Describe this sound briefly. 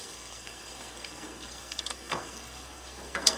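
Rabbit pieces sizzling in a hot cast-iron dutch oven on a gas grill.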